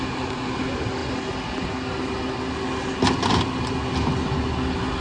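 Diesel Pak-Mor rear loader garbage truck running at idle with a steady hum, and a single sharp metallic clank about three seconds in.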